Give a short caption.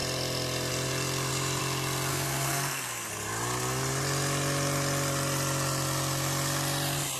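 Petrol-engined hedge trimmer running at high speed while cutting back a tree.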